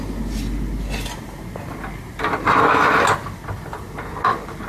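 Handling noises from a plastic ring light being fitted and adjusted by hand: a brief scraping rustle about two and a half seconds in, then two sharp clicks near the end.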